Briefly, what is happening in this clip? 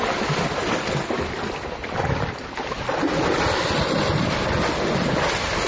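Horses wading through a shallow creek, their hooves splashing and churning the water in an irregular run of splashes.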